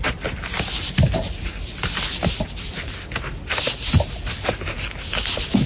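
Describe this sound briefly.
Footsteps and rustling through forest undergrowth.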